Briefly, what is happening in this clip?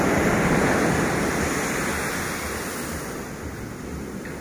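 Ocean surf breaking and washing up a sandy beach.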